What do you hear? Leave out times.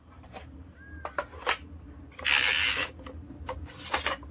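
A hand-operated wand-making jig being worked.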